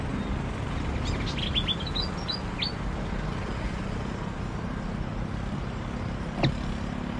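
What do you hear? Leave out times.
Wild bird chirping near its hanging nest.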